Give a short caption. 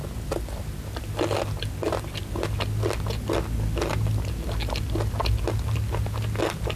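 Close-miked biting and chewing of sambal-coated fried chicken.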